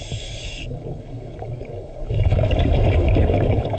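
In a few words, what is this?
scuba regulator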